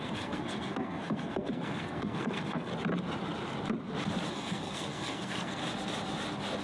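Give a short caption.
Hand-held detailing brush scrubbing wet, cleaner-covered plastic and metal engine-bay parts: a steady scratchy rubbing.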